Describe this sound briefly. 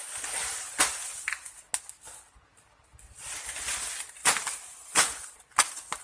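Green brush and twigs snapping and rustling as they are worked with a stick on a smouldering brush fire: about a dozen sharp cracks spread through.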